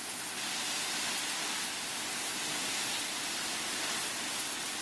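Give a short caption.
Water jets from the spray nozzles of a railway bogie and wheelset washer, hissing steadily as they blast water and mist over the wheelset.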